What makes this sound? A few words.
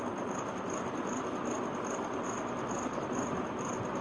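room noise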